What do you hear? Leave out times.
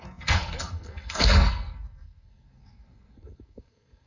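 Wooden cupboard door being opened and handled: a few clicks and knocks.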